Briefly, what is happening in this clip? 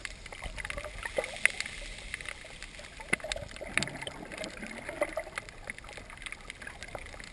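Water moving, recorded underwater.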